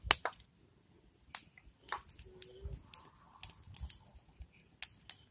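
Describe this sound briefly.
Wood fire of twigs and logs crackling, with sharp, irregular pops and snaps over a steady faint high hiss.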